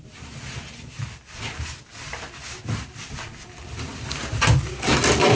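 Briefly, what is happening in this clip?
A wet, lathered puppy being scrubbed by hand in a bathtub.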